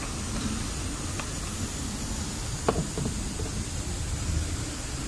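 Steady background hiss with two faint, short clicks, about a second and a half and three seconds in, as small metal parts and tools are handled.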